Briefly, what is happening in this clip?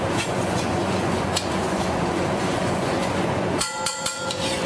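Metal spatula striking and scraping on a flat steel griddle, chopping a frying masala mixture in several bursts of rapid clanking strikes, over a steady background noise.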